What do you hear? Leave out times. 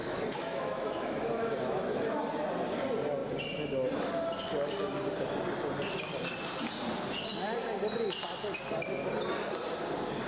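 Table tennis balls clicking off bats and tables and bouncing, in irregular strings of sharp, pinging clicks throughout, over a murmur of voices in a large, echoing hall.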